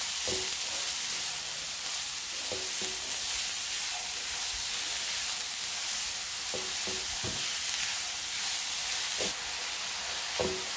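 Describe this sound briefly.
Chopped onions sizzling in hot butter in a non-stick pan as they are sautéed and stirred, a steady hiss with occasional knocks of the stirring utensil against the pan.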